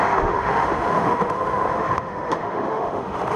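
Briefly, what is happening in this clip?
Skateboard wheels rolling over sidewalk and asphalt.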